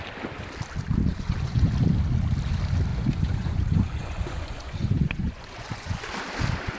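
Wind buffeting the microphone: irregular low rumbles over a faint steady hiss.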